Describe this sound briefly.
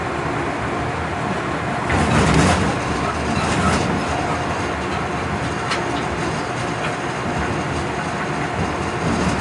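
Running noise of a DB class 139 electric locomotive heard in its cab.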